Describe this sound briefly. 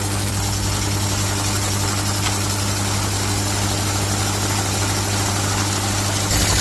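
Laser-cut wooden strandbeest model running under power: its small engine and wooden gear train turn the legs with a steady, even mechanical hum.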